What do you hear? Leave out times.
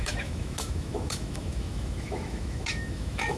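Knife blade chopping and shaving a wooden stick: about a dozen sharp cracks at uneven intervals, some close together in pairs.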